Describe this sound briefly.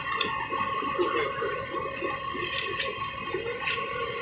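WDM3A diesel locomotive's 16-cylinder ALCO engine running as the locomotive is brought up to the coaches for coupling, a steady whine over a grainy rumble.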